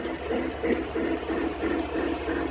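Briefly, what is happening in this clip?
Model steam locomotive running along the track.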